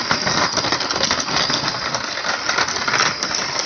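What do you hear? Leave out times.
Battery-powered toy model train running along its plastic track: a small motor whining at a steady high pitch over a dense, fast clicking rattle of wheels and gears.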